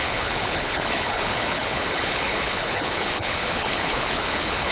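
Outdoor woodland ambience: a steady hiss with a thin, steady high tone running under it and a few short, high bird chirps scattered through.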